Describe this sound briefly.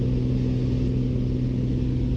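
Single-engine light aircraft's piston engine and propeller running at full power on take-off and climb, a steady drone with a strong low hum.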